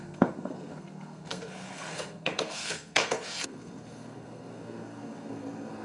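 Short scrapes and rubs of a thin HPL laminate sheet being handled and laid down onto a glued board, bunched in the first half and fading to a quiet stretch.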